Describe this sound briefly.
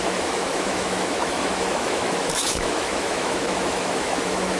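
Shallow creek running over rocks: a steady rush of rippling water.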